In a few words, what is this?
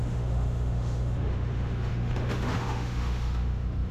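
boat engine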